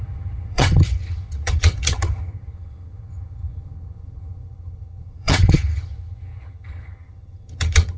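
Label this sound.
rifle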